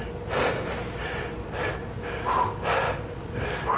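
A person breathing hard while holding an isometric resistance-band pull: four or five short, faint breaths spread across the few seconds.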